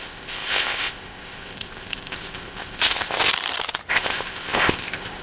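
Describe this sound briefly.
Dry twigs and branches being handled.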